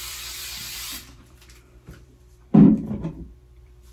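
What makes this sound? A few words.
aerosol spray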